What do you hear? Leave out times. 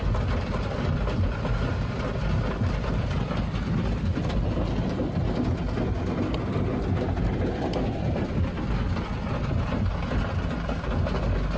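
Heavy rain pattering on a car's roof and windscreen, heard from inside the cabin, over the low hum of the car's idling engine.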